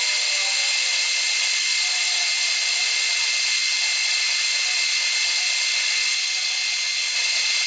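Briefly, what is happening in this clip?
Metal lathe running and turning down a metal bar with a single-point cutting tool: a steady machine whine of high, even tones over a hiss.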